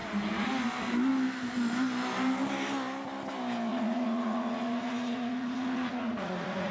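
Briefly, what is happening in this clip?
Rally hatchback engine held at high revs as the car powers through a tight hairpin and drives away.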